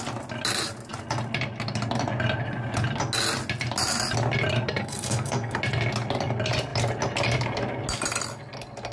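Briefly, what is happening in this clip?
Marbles rolling and clattering along the wooden tracks of a marble run: a dense, irregular stream of small clicks and knocks as they wind down a spiral and wavy carved wooden channels.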